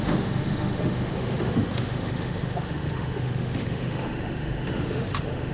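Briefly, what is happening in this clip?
Boat engine running at idle with a steady low hum, with a few short sharp clicks over it.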